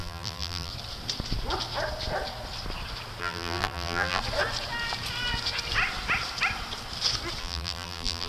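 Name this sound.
dog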